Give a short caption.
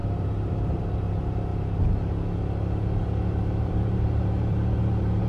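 Motorcycle engine and exhaust, an Akrapovic header with the stock muffler, running steadily under way and recorded from on board.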